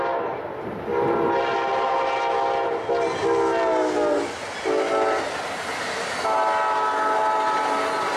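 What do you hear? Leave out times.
Amtrak passenger locomotive's horn sounding a series of long blasts, with a shorter one between, as the southbound train approaches and passes.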